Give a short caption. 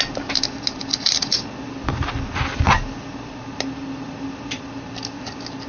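Hand screwdriver driving small screws into a plastic chalk line box, with irregular clicks, taps and scrapes from handling the plastic case.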